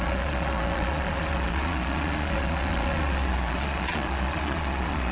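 Caterpillar excavator's diesel engine running steadily at an even pitch. About two-thirds of the way through come two sharp knocks half a second apart, the first louder.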